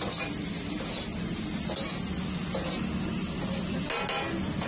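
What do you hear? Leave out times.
Chow mein noodles sizzling on a large flat griddle as a metal spatula stirs and tosses them, with sharp scrapes and clinks of the spatula on the griddle at irregular intervals through the frying hiss.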